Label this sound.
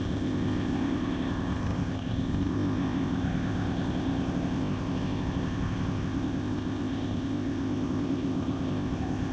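ATV engine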